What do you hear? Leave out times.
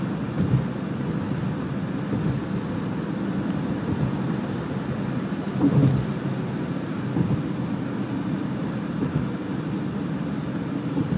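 Steady low rumble of a moving car's tyres and engine, heard from inside the cabin.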